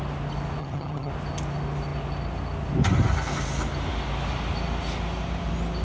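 City street traffic: a steady low engine hum from motor vehicles, with a brief louder rumble that starts sharply about three seconds in.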